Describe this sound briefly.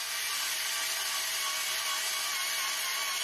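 Workzone cordless screwdriver motor driving a countersink drill bit into wood. After a few clicks.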